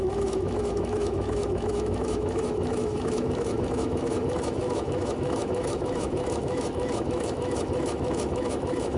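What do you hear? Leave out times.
Domestic sewing machine running steadily as it top-stitches a strap of leather, with the dual feed engaged.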